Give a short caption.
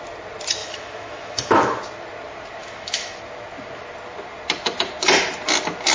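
Hand ratchet wrench clicking in short runs, with pauses between them, as it backs out the screws holding the battery cover bracket.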